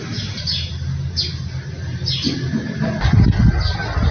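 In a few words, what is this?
bird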